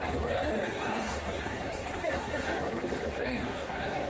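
Crowd chatter: many voices talking over each other at once, with a low steady hum underneath and one brief louder sound about two seconds in.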